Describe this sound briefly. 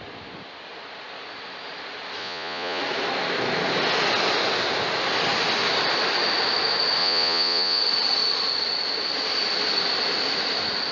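Passenger train hauled by an EP09 electric locomotive running through the station.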